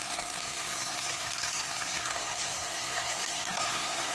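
Beef and vegetable pulao sizzling steadily in the pot as the added beef stock cooks into the rice, with a few light clicks of a spatula about three and a half seconds in.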